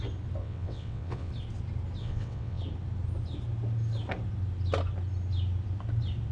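Birds chirping over and over in short falling chirps, a few a second, over a low steady hum. Two sharp clicks come about four and four and a half seconds in.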